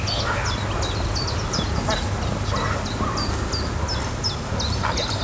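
Small birds chirping repeatedly: short, high chirps several times a second over a steady low rumble.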